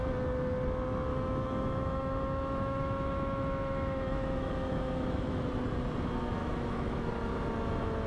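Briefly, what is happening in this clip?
Motorcycle engine running on the road under a steady rush of wind, its pitch drifting slowly up and down.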